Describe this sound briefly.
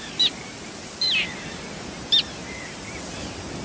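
Common terns calling.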